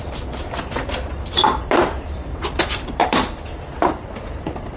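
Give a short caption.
Clicks, ticks and knocks of hands working the plastic air-intake hose, hose clamps and mass air flow sensor on a BMW S62 V8, sped up, with runs of quick ticks and a few louder knocks.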